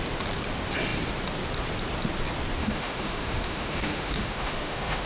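Computer mouse clicks, a few at a time and irregularly spaced, light and sharp, over a faint steady hiss.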